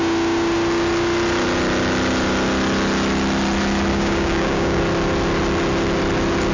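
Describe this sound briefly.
Stock car's V8 engine running flat out at a steady high pitch, heard loud from inside the cabin along with wind and road noise.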